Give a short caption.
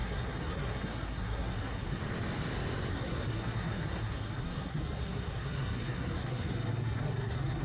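Road traffic heard from a moving motor scooter: a steady engine, road and wind rumble.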